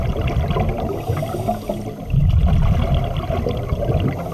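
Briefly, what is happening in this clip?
A diver breathing underwater through a scuba regulator.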